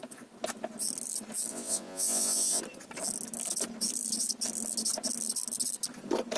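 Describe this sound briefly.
Wooden craft sticks being handled and glued with a hot glue gun: scattered light clicks, taps and rustling, with a faint steady hum underneath.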